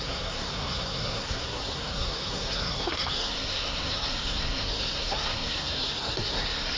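Small waves lapping at the water's edge under a steady outdoor hiss, with a few faint short clicks about two and a half seconds in and again near the end.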